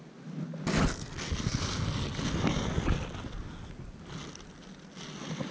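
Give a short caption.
Close rustling and crinkling of a plastic bag and fleece sleeve being handled right at the microphone.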